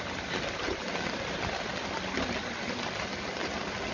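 Steady rain falling on a lake's surface and on the wooden boat, an even hiss.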